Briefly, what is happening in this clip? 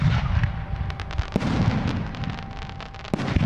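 Aerial fireworks shells bursting.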